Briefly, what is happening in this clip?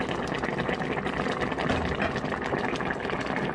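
Pork and mustard-greens stew bubbling in a steel pan, with a few light clinks of a ladle.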